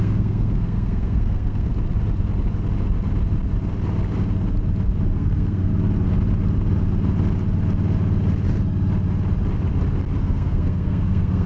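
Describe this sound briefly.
Yamaha V-Star 1300's V-twin engine running steadily at cruising speed on the open road, a deep even hum with little change in engine speed.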